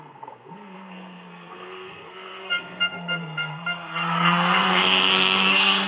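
Rally car engine coming into a hairpin, the revs dipping as it slows for the turn, then climbing hard as it accelerates out. It grows much louder over the last two seconds as it passes close by, then cuts off suddenly.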